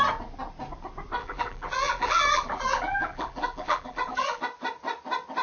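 Domestic hens clucking in a quick run of short calls, with a few louder, drawn-out squawks about one and a half seconds in.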